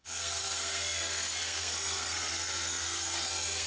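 Table saw ripping a narrow wooden strip: a steady motor hum under the even noise of the blade cutting through the wood, starting a moment in.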